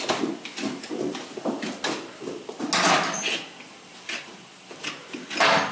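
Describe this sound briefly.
A farrier working a horse's hoof with a hand tool: a run of short scrapes and knocks.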